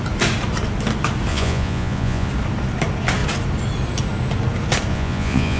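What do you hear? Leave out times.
Café room noise: a steady low hum with scattered clinks and knocks and murmuring voices in the background.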